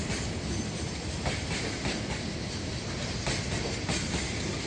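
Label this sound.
freight train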